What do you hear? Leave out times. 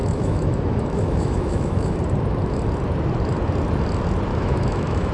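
Steady wind noise rumbling on the microphone.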